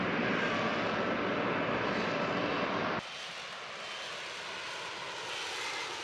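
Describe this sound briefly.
A turbofan airliner engine runs on the ground.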